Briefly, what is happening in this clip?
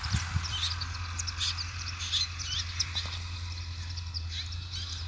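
Small birds chirping in many short, quick calls throughout, with a haze of more distant bird calls beneath and a steady low hum.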